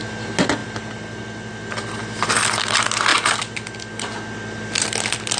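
Toy packaging crinkling as it is handled and opened, in two bursts, one about two and a half seconds in and one near the end, after a couple of sharp clicks.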